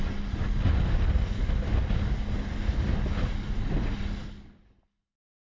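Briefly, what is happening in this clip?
Rigid inflatable boat running fast through choppy sea: wind buffeting the microphone, spray and the hull slapping the waves, over a steady engine hum.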